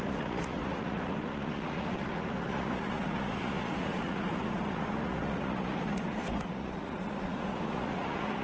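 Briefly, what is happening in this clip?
Heavy diesel machinery running steadily: a loader-mounted snowblower casting snow, with dump trucks. A constant low hum under a dense wash of engine and road noise, with a few short clicks.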